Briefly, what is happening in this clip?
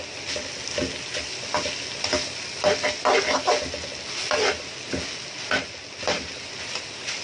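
Chickpeas and chicken sizzling steadily in masala in a metal pan while being sautéed, with irregular scrapes and knocks of a metal spoon stirring against the pan.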